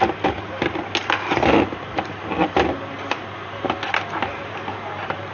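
A loose TV power-supply circuit board being handled and set down on the TV's back panel: irregular clicks and knocks of the board and its wires, the loudest cluster about one and a half seconds in.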